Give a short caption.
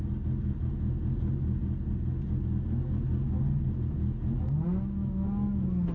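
Race car engine heard from inside the cabin, running steadily.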